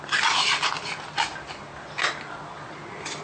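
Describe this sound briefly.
Polystyrene foam wing being handled and pushed into a 3D-printed plastic wing mount: faint scattered rustles and rubs of foam on plastic.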